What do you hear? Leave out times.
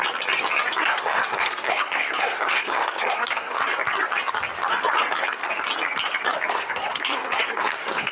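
Audience applauding without a break, a long, steady ovation.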